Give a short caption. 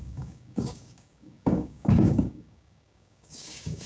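Unboxing handling sounds: packaging and cables rustling and crinkling.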